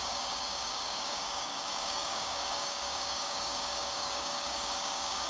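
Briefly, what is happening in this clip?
Handheld gas torch hissing steadily as its flame plays on an old steel file.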